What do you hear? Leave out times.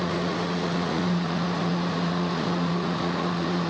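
Vertical indoor skydiving wind tunnel running: the loud, steady hum of its big fans under the rush of the air column blowing up through the flight chamber.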